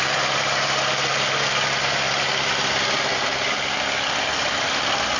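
Several vintage Ferguson and Massey Ferguson tractor engines running at low speed close by as the tractors move past, a steady low engine hum.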